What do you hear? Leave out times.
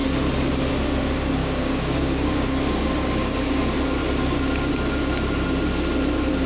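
A machine running steadily: an even hiss over a constant hum, with a low pulsing drone underneath.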